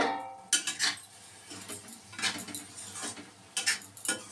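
Metal spatula scraping and clanking against a metal kadai as a cooking vegetable curry is stirred. A loud clatter comes right at the start, and sharp knocks come about a second in and again near the end.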